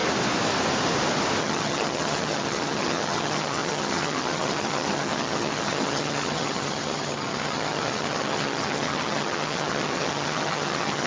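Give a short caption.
The Breitach river's whitewater rushing through a narrow rock gorge.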